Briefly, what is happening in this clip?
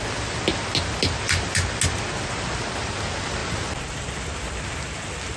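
Steady rain, an even hiss.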